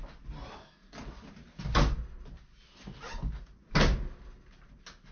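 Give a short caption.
Heavy thumps and knocks inside a small wooden cabin.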